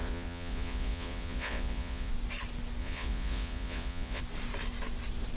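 A handful of light taps and paper handling as a sheet of copper cardstock is tapped against paper to knock loose copper embossing powder off the stamped image.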